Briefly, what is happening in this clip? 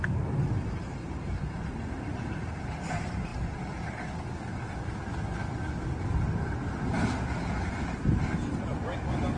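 Ram pickup's engine revving with rising pitch.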